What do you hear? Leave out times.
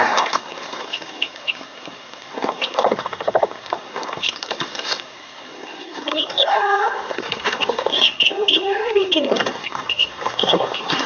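A brood of young chicks peeping and chirping, many short high calls overlapping, with scattered light clicks.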